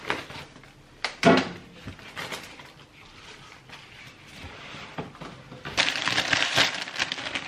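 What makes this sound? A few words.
chip bag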